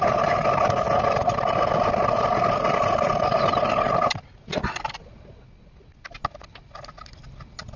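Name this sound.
lathe motor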